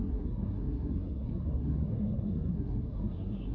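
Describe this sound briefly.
Steady low rumble of a car's engine and road noise heard from inside the cabin, moving slowly in stop-and-go traffic.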